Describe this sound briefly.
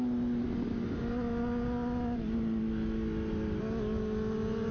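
Honda CBR600RR inline-four engine heard from the rider's seat while riding, its pitch climbing and dropping back several times with throttle and gear changes. Wind rushes over the microphone underneath.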